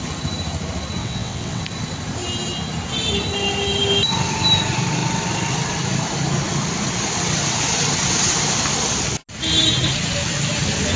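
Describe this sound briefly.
Motor traffic driving along a flooded street: car and motorcycle engines running under a steady wash of noise.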